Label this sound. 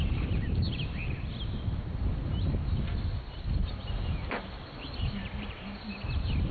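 ambience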